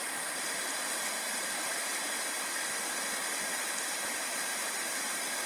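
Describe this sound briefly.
Flood-swollen creek rushing over rapids after heavy rain.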